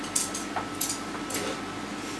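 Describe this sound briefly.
Steel palette knife laying thick oil paint onto a canvas: irregular short scraping and tapping strokes, faint over a steady low hum in a small room.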